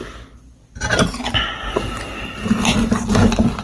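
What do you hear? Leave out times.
A metal fork clinking and scraping against a plate while picking at chicken katsu, with sharp knocks of things being handled and set down. The sounds come in irregular clusters.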